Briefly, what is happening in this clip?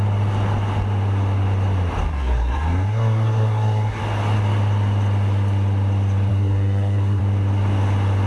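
Ford Focus RS Mk2's turbocharged 2.5-litre five-cylinder engine, with a full Milltek exhaust, heard from inside the cabin while lapping a circuit.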